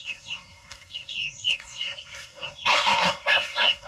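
Backyard poultry calling: short, high, falling peeps repeat throughout, and about three seconds in comes a louder run of rapid calls from the larger fowl.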